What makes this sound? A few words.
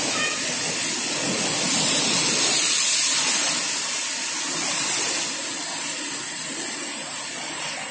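sea waves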